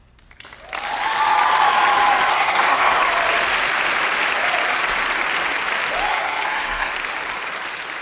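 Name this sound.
applause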